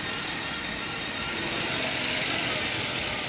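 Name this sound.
go-kart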